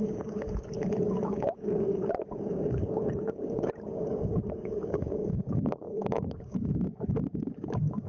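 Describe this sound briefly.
Underwater sound picked up by a submerged camera: muffled surging and sloshing of shallow surf water, with scattered sharp clicks and knocks.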